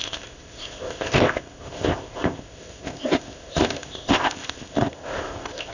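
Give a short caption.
Cardboard jigsaw puzzle boxes and loose pieces being handled: rustling and a string of sharp knocks and taps.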